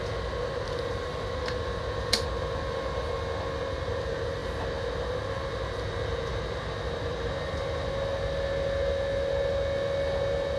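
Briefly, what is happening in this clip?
Train running along the track, heard from inside the driver's cab.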